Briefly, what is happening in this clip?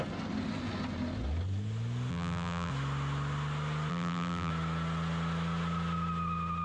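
Jeep Cherokee XJ engine revved hard and held at high revs while its tires spin on wet pavement in a burnout, with a high, thin tire squeal.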